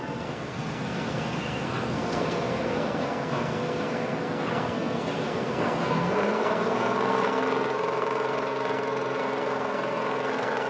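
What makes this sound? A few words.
boat engine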